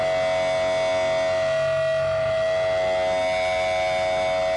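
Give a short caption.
Loud sustained electric guitar amplifier feedback: several steady high tones held together without a beat or rhythm.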